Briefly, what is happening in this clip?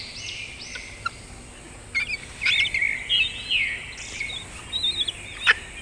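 Young Asian koel chick giving a series of short, high chirps, begging as it is hand-fed.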